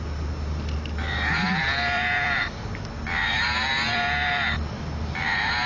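A cow dog toy's sound box mooing three times in a row, each moo about a second and a half long and dropping in pitch at the end.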